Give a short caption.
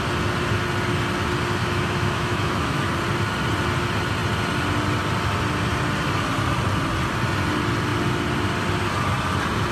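A chainsaw idling faintly.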